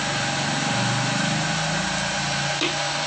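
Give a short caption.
Handheld hair dryer blowing steadily on a motorcycle headlight assembly, heating it so the lens glue softens and the lens can be pried off.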